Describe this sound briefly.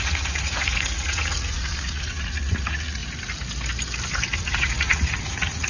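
Breaded chicken strips deep-frying in a pot of hot oil: a steady sizzling hiss with dense crackling.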